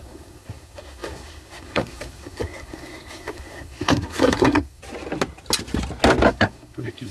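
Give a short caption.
A car's plastic ventilation hose and trim pieces being handled and slid out of the cargo floor: irregular clicks, knocks and rubbing of plastic.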